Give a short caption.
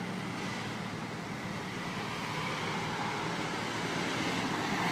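Mercedes-Benz Sprinter ambulance driving past close by.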